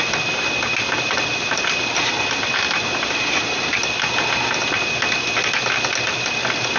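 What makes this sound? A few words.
hobby knife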